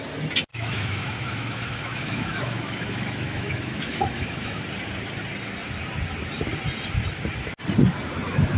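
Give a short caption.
Street ambience: a steady hum of road traffic.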